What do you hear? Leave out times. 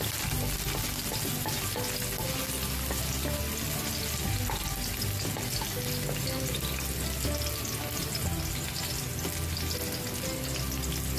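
Sliced garlic sizzling steadily in hot oil in a metal wok as it is sautéed, with a wooden spatula stirring it and now and then ticking against the pan.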